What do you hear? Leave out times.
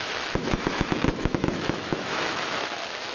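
Firework display.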